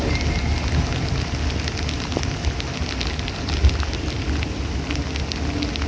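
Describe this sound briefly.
Rain falling, a steady hiss with scattered drops ticking sharply, over a low rumble.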